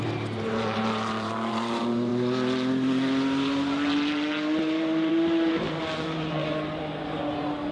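Turbocharged race car engine under acceleration, its pitch climbing steadily for about five seconds, then stepping down about five and a half seconds in and running on at the lower pitch.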